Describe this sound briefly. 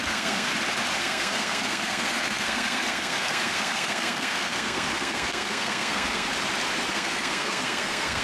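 Ripaljka waterfall at its thin autumn flow: water falling and sliding over mossy rock into a pool, a steady rushing splash.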